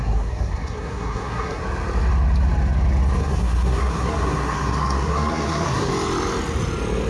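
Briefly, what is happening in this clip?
City street traffic with a steady low rumble.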